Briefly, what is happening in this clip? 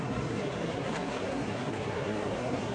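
Freight cars of a mixed freight train, mostly covered hoppers, rolling past close by: a steady, loud rumble of steel wheels on rail, with faint repeated clicks as the wheels pass over the rail joints.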